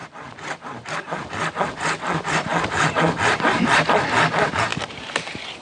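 Silky Gomboy folding pruning saw, lashed to the top of a wooden hiking staff, cutting through a small overhead tree branch in rapid back-and-forth rasping strokes. A single sharp crack comes near the end.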